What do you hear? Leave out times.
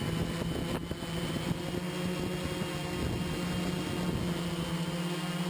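Multirotor drone's electric motors and propellers running steadily in hover, heard from the camera on the drone: a steady hum under a high whine that wavers slightly.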